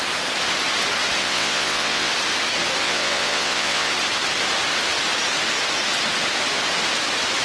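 Steady, even rushing noise with no change in level.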